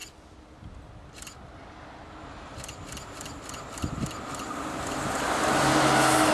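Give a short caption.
TGV high-speed electric trainset running through a station without stopping.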